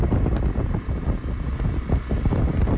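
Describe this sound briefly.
Wind rushing over the microphone of a motorcycle riding a gravel road at speed, with the engine running steadily underneath.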